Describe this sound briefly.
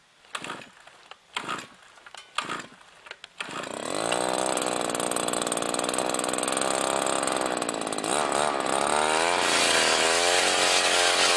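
Gas-powered ice auger: a few short pull-cord tugs.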